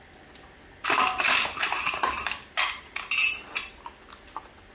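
Clinking and rattling of a dog's head collar and leash being handled, in a string of short bursts from about a second in until about four seconds in.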